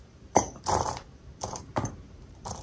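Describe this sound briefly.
Small metal costume jewelry pieces clicking and clinking together in scattered little clusters as fingers sift through a loose pile on a table.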